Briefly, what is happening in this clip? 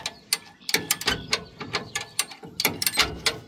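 Original 1960 Ford bumper jack being worked by its handle to lower the car: a dense, uneven run of metal clicks and clanks from the ratchet and pawl.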